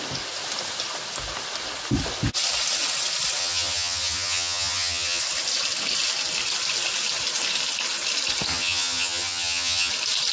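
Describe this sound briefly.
Flour-coated chicken pieces deep-frying in hot oil.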